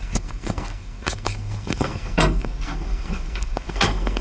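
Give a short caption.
Irregular sharp knocks and clicks of handling and moving about inside an AMX-13 tank turret's metal interior, over a low steady hum.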